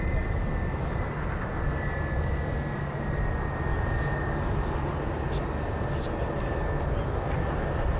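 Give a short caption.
Airliner jet engines whining with a low rumble, the whine slowly falling in pitch.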